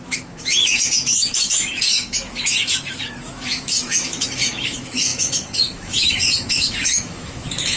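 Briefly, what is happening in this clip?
Lovebirds chattering in a cage.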